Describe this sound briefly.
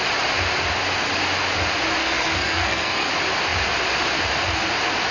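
Steady hiss of background noise.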